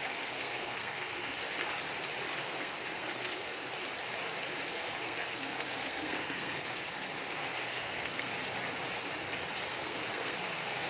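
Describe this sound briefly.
Rain falling steadily, an even hiss of water.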